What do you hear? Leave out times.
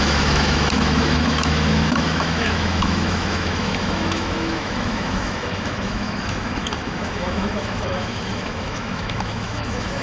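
A car going by.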